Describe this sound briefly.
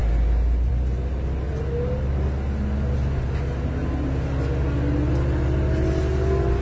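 Cabin noise of a 1995 New Flyer D40LF bus with a Detroit Diesel Series 50 engine: a steady rumble of engine and road.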